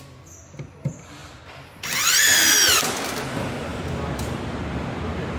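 Handheld electric power screwdriver with a long extension driving a nut: about two seconds in, its motor whines for roughly a second, the pitch rising and then falling before it stops.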